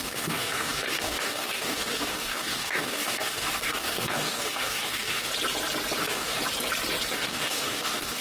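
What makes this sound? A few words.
broom handles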